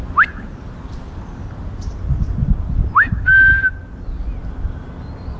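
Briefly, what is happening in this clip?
A person whistling to call a cat.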